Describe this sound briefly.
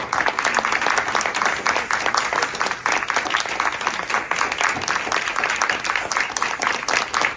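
An audience applauding.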